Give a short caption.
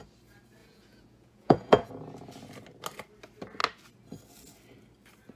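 Glass jar clinking and tapping against a ceramic bowl while dried parsley flakes are shaken out of it: about a dozen sharp knocks at uneven intervals, each with a short ring.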